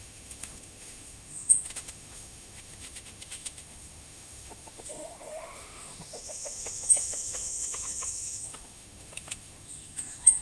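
Yard birds and insects: a drawn-out, bending call about four and a half seconds in, several short high chirps, and an insect buzzing for about two seconds near the middle, with light knife clicks on the produce.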